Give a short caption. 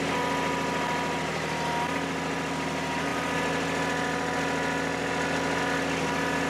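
Kubota compact tractor's diesel engine running steadily under the operator.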